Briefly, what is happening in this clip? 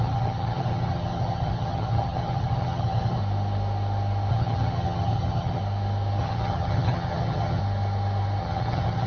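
Steady electrical hum with a thin higher tone over a soft, even hiss, unchanging throughout, with no separate clicks or knocks.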